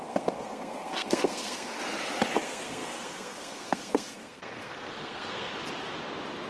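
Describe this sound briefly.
A penny board's small wheels rolling over a wet concrete path.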